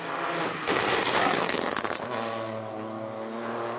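Opel Corsa Rally4 rally car coming up at speed and passing close by, with a loud rush of tyres and engine as it goes past about a second in. Its engine note then holds steady and slowly fades as it pulls away.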